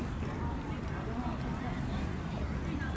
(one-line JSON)
{"title": "Hollister Ave, Santa Barbara, CA, USA - Walk Through the Pumpkin Patch", "date": "2019-10-21 20:30:00", "description": "This is a walk through the Lane Farms Pumpkin Patch on a Monday night in October. I walked through a petting zoo and around the farm on a semi-crowded night with a mixture of people of all different ages.", "latitude": "34.43", "longitude": "-119.80", "altitude": "18", "timezone": "America/Los_Angeles"}